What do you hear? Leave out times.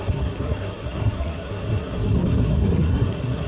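A vehicle engine idling steadily.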